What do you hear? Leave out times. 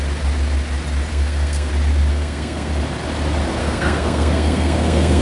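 Heavy road traffic passing close by.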